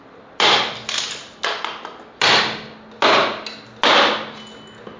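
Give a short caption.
A hatchet chopping thin boards into kindling on a wooden chopping block. Sharp, irregular chops and knocks come in quick runs.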